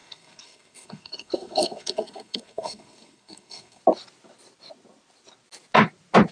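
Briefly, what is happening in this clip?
Steel chisel paring the shoulder of a pecan tenon.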